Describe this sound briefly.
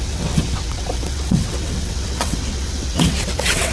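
A cardboard box being unpacked by hand.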